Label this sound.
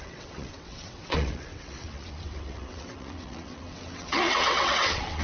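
car engine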